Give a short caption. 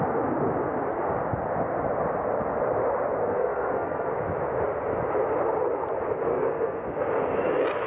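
Eurofighter Typhoon jet fighter's twin turbofan engines, a loud continuous jet noise as it flies its display.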